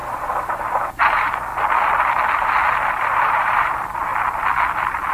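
Heavy rain falling, a steady hiss that dips for an instant about half a second in.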